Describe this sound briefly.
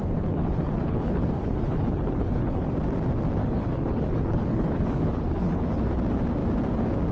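Subscale rocket engines hot-firing on a test stand: the exhaust makes a loud, steady, deep rushing rumble that holds level throughout.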